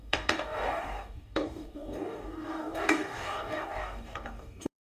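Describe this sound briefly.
A spatula scraping and stirring milk sauce around a metal frying pan: rasping scrapes in three stretches, with a few sharp knocks against the pan.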